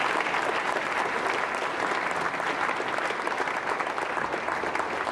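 Large audience of students applauding: dense, steady clapping.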